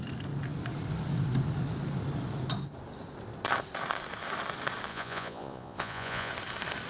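Electric arc welding with a stick electrode, crackling and sputtering in two bursts of about two seconds each with a short break between, starting about three and a half seconds in, as a steel tube is tack-welded to a lathe tool bit. Before the arc strikes, light metal clinks as the pieces are set in place over a low hum.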